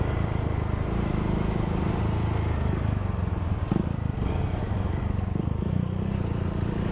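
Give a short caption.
A 150 cc motorcycle engine running under way, its pitch stepping up and down with throttle and gear changes.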